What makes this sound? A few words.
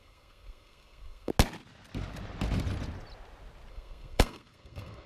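shotgun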